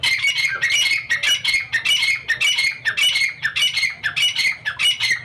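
Grey francolin calling: a rapid run of loud, high-pitched repeated notes, about four a second, that stops abruptly near the end.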